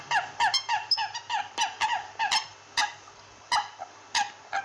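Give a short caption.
American coots calling.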